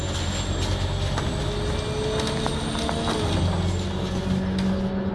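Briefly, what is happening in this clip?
Bus heard from inside while it drives: a steady low engine rumble, with drivetrain tones that slowly rise and fall in pitch as it changes speed. Scattered clicks and rattles come from the cabin.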